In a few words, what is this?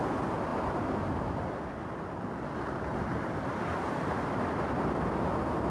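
ocean waves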